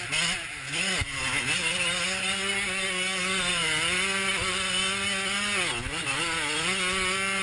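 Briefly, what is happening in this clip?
Dirt bike engine heard from a helmet-mounted camera, revving up and down as the rider works the throttle. Several times it drops back off the throttle.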